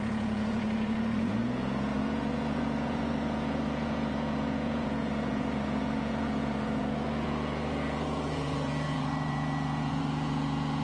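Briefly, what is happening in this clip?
Kubota BX23S tractor's three-cylinder diesel engine running at high throttle while the loader hydraulics lift against a load.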